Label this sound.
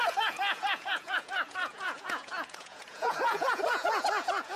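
laughter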